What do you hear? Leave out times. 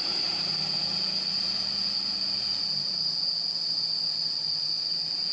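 A steady, high chirring chorus of crickets in the night, unbroken across the cuts.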